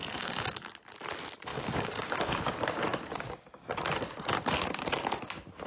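Plastic ingredient packets and a paper bag crinkling and rustling as they are handled and closed back up, in irregular bursts with a brief lull a little past halfway.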